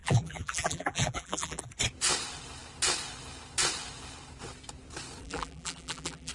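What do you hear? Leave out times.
Slime being squeezed, stretched and kneaded by hand in a bowl: a dense run of sticky crackles, pops and tearing sounds.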